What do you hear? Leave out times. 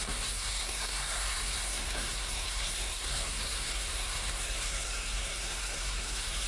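Meat sizzling on a Korean barbecue grill pan, a steady frying hiss.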